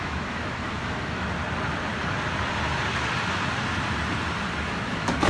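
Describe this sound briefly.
Passenger coaches of an express train rolling past along the platform as it pulls out of the station: a steady noise of wheels on rails that swells and eases.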